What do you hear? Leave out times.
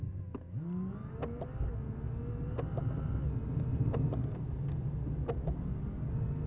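Car engine and road noise heard from inside the cabin while driving.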